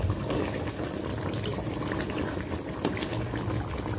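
Chilli coconut-milk gravy bubbling at a simmer in a pot, with scattered small sharp pops. The clearest pops come about one and a half and three seconds in.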